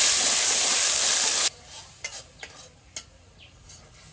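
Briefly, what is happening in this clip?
Spice paste with poppy seeds sizzling in oil in a wok while a spatula stirs it, during the browning (kashano) stage.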